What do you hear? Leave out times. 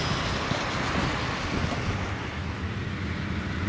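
Steady road noise inside a moving Honda Civic's cabin: a low rumble of tyres and engine with a hiss over it.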